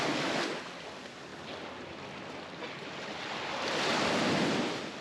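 Small waves washing up on a sandy beach: a steady surf hiss that swells twice, once right at the start and again about four seconds in.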